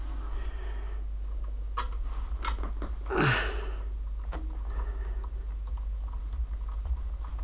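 Small screwdriver turning a tiny screw into a scale-model side trim panel: a few faint clicks and scrapes as the screw threads in, over a steady low hum.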